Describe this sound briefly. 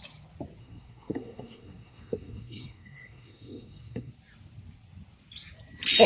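Steady high-pitched insect trill from the riverbank vegetation, with faint ticks.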